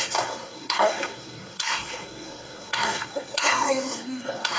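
Long metal spoon scraping and stirring thick beef karahi curry in an aluminium pot, about six strokes roughly a second apart, with the curry sizzling in the quieter stretches between them.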